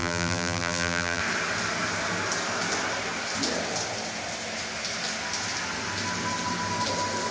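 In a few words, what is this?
shower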